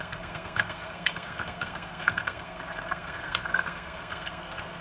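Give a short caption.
A cotton swab scrubbing between the bare blue Alps switches of a Monterey K101 keyboard with its keycaps off, making rapid scratchy rubbing with a few sharp light clicks scattered through.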